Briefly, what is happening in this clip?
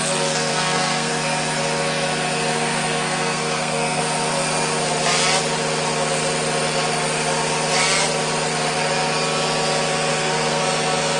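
Pressure washer running steadily while a rotary surface cleaner spins and sprays water over mahogany deck boards: a constant mechanical drone with a hiss of spray.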